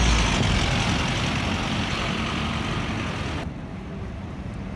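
Single-decker bus pulling away close by, its engine and tyre noise fading as it moves off. About three and a half seconds in, the sound cuts abruptly to quieter street traffic with another bus's engine running further off.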